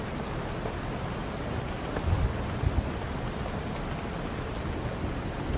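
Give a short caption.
Steady rain falling, an even hiss with no words over it.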